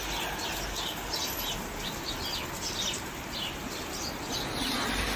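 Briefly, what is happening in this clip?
Steady rain falling.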